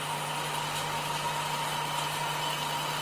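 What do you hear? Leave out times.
Metal lathe running steadily with a constant motor hum while a cutting tool turns down a steel shaft.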